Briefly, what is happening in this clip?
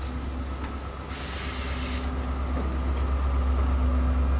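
Pair of Class 73/9 electro-diesel locomotives running light on their MTU diesel engines, a deep steady engine hum growing louder as they pass close by. A faint high squeal comes from the wheels on the curving track.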